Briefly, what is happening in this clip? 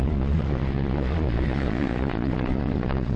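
Wind buffeting the microphone of a camera riding along on a road bike at speed: a loud, steady rush.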